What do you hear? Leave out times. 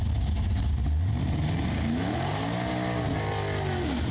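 Drag race cars' engines idling with a steady deep rumble.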